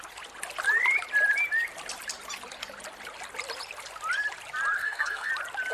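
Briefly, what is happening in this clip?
Small songbirds singing a busy mix of sharp chirps, warbles and quick trills over a trickle of running water.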